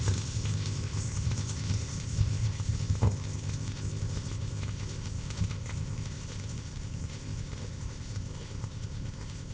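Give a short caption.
Butter and chicken sandwiches sizzling steadily in a frying pan while a spatula presses them down, with a few faint taps in the latter half.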